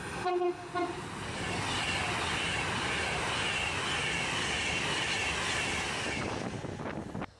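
A train horn sounds two short blasts about half a second in. This is followed by the loud, steady rush of a train passing at speed, wheels running on the rails, which drops away sharply about seven and a half seconds in.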